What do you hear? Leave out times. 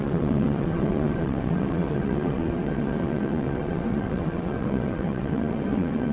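Tangara double-deck electric train running past along an underground station platform: a steady rumble of wheels and running gear, echoing off the station walls.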